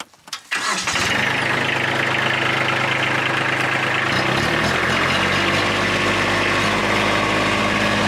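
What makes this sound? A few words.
tractor engine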